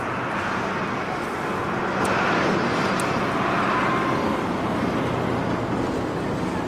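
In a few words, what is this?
traffic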